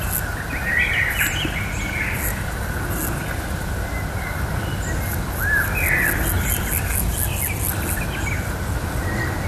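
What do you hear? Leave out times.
Outdoor field ambience: birds chirping on and off over a steady high-pitched hum and a low rumble.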